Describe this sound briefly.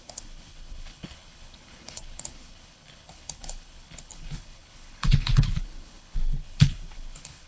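Scattered clicks and taps of a computer keyboard and mouse being used.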